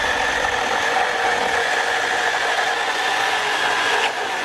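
Milwaukee battery-powered mini chainsaw running under load, its chain cutting through an old pallet board: a steady motor whine over the rattle of chain and wood chips. The sound shifts slightly about three and a half seconds in.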